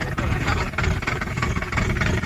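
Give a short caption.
A small fishing boat's engine running steadily.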